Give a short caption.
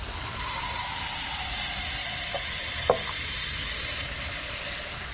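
Water from a basin tap running into an upturned plastic toilet brush holder, a steady hiss as the holder fills.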